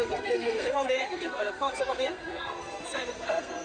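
Voices talking at close range, going back and forth over a price, with market chatter around them.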